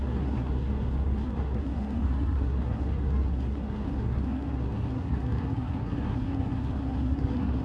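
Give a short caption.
Motorboat engine running steadily underway, a constant low drone with a steady hum, over the rush of water and wake along the hull.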